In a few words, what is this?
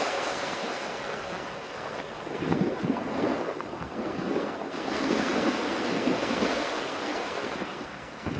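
ocean waves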